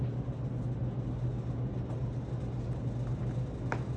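Room tone: a steady low hum with a faint even hiss, and a single sharp click about three and a half seconds in.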